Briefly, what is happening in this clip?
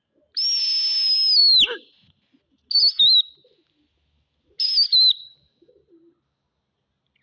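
Loud, shrill whistling by a pigeon fancier driving a flock of young pigeons to keep flying.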